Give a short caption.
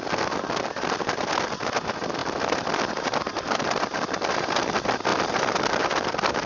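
Steady rush of wind over the microphone of a camera on a motorcycle cruising at highway speed, with the bike's running and road noise blended in.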